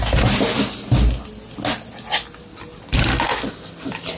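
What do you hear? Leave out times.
Silicone mould being peeled off a cured resin casting: irregular tearing, crackling and rubbing sounds in bursts as the rubber comes away from the resin.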